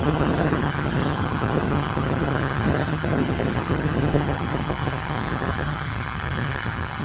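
Airbus A330's twin jet engines running as the airliner moves on the runway: a steady loud rumble with a faint whine, easing slightly toward the end.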